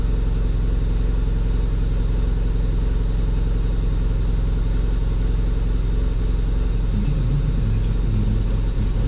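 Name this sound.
motorcycle engine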